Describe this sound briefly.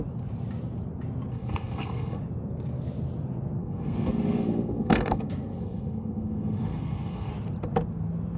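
A steady low engine hum runs throughout, with a sharp click now and then while the sewer camera's push cable is drawn back.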